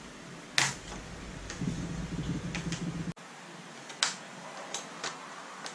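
Scattered sharp clicks and taps of gloved hands handling a computer and its cables, working the back panel off the case. A low hum under the first half stops abruptly about three seconds in.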